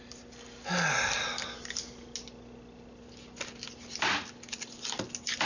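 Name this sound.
toffee bar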